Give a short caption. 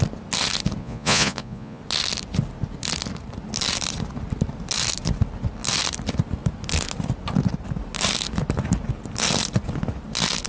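A rubbery connected-ball stress toy squeezed over and over in the fingers, a quick run of short squishing sounds.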